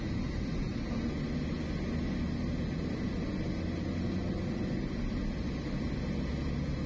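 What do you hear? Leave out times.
A car driving along: a steady, low engine and road rumble.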